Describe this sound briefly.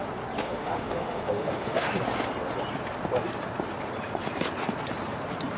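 Hoofbeats of a grey horse trotting and cantering on sand arena footing: irregular soft thuds.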